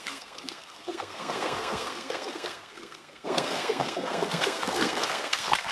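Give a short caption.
Stream water over rocks.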